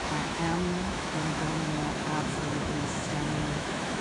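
Steady rush of surf breaking and washing over dark shoreline rocks, with a woman's voice over it.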